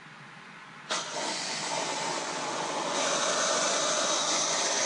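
Kranzle 1122TST pressure washer spraying: a hissing jet of water starts suddenly about a second in, grows louder and brighter about three seconds in, and cuts off just before the end.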